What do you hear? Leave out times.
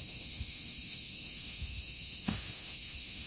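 Steady high-pitched insect chorus.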